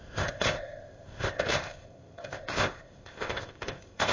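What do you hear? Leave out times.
Bread rolls being handled and turned on the metal wire rack of a flat electric toaster.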